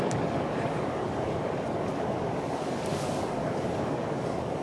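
Steady road and wind noise inside a pickup truck's cabin at highway speed, with a brief rise in hiss about halfway through.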